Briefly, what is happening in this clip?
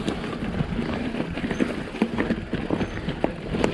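E-mountain bike rolling down a dry trail of volcanic rock and pine needles: steady tyre noise on the loose ground with constant rattles and clicks from the bike over bumps. Now and then a sharper knock.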